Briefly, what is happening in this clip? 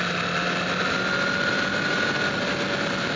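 Inline-four sport motorcycle engine pulling along at road speed.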